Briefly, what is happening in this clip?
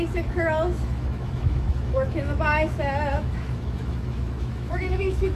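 A woman singing with vibrato in three short phrases, over a steady low rumble.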